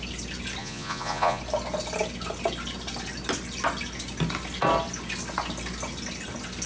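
Thick fruit smoothie pouring from a blender jar into a wine glass: faint scattered drips and plops, then one sharp knock about four and a half seconds in as the jar is set down on the glass tabletop.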